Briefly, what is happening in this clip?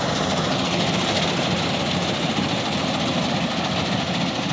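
Kubota DC-105X combine harvester's diesel engine running steadily as it harvests rice.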